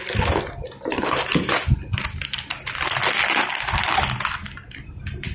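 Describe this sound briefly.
Clear plastic wrapping crinkling and rustling in irregular bursts as mixer-grinder jars are handled and taken out of a cardboard box.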